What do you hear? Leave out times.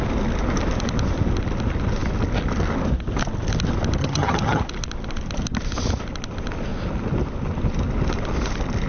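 Wind buffeting the action camera's microphone as a mountain bike rolls down a loose gravel and rock track, with a steady rumble from the tyres and frequent short clicks and rattles from stones and the bike.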